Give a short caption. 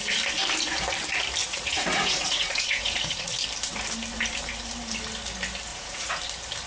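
Dried salted fish (daing) frying in oil in a pan: a steady crackling sizzle.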